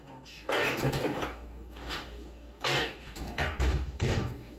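Wire crate rattling and clanking in short bursts as savannah kittens clamber over its top, with two hard knocks near the end.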